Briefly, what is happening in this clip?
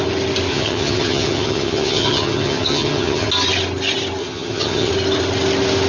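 A slotted metal spoon stirring and scraping cauliflower, potato and onion frying in a metal kadhai, with a handful of sharp clinks of the spoon against the pan over a steady frying sizzle. A steady low hum runs underneath.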